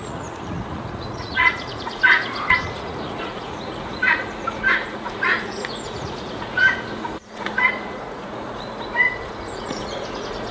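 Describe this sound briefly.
Farmyard poultry calling in short repeated calls.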